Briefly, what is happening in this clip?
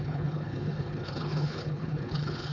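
Grizzly wood lathe running with a steady motor hum while a hand-held gouge cuts the spinning wooden blank.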